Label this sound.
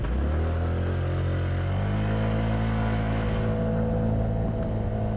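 motorcycle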